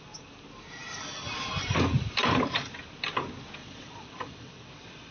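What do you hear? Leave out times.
Wire birdcage bars rattling and clicking as an Indian ringneck parakeet climbs and bites at them.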